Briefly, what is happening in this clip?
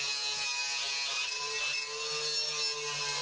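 Electric angle grinder grinding rust off the edge of a steel car door, its motor whine dipping and rising in pitch as it is pressed into the metal, over a harsh hiss.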